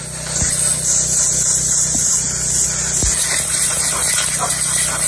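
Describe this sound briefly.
Handheld blower running, a loud steady rush of air with a motor hum beneath, blowing grass debris out of a zero-turn mower's undercarriage around the ignition switch and circuit board.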